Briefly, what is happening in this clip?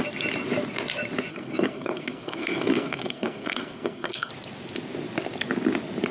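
Eating a thick cream mixed with crunchy nut crumbs.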